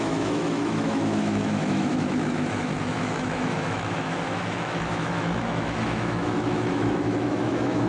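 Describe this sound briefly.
A pack of racing kart engines running at speed around a dirt oval, several engine notes overlapping, their pitch rising and falling as the karts lift and accelerate through the turns.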